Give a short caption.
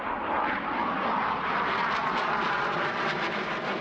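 Alenia Aermacchi M-346's twin turbofan jet engines, loud and rushing as the jet flies past.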